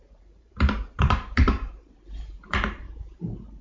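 Computer keyboard keystrokes and mouse clicks: about five short, sharp clicks, the first about a second in, three of them close together in the next second.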